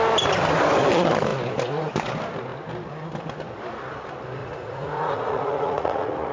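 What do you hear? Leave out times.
Rally car at full throttle coming past: the engine note climbs.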